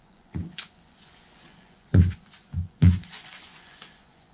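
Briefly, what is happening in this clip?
Scattered light clicks and taps of objects being handled and set down on a workbench.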